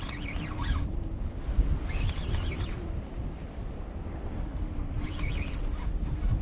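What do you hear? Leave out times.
Wind buffeting the microphone over lapping water.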